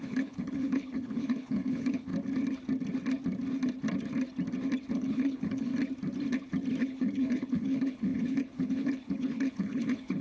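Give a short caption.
Water rushing and splashing steadily along the hull of a moving sculling boat, heard close up from the bow.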